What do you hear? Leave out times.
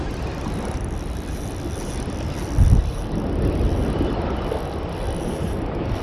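Small spinning reel being cranked steadily, a mechanical whirring.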